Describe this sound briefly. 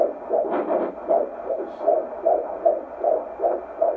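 Fetal heartbeat played through an ultrasound machine's speaker at about 155 beats per minute, a normal rate for a fetus.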